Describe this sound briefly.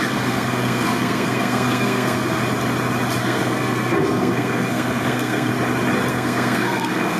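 Steady loud drone of a large cooking kitchen.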